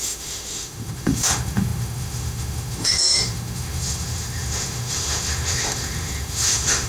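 A few light knocks and clatters on a hardwood floor as a cat moves about a small plastic toy, the loudest about three seconds in, over a steady low hum.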